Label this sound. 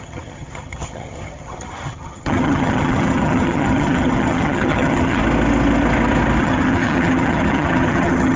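tractor engine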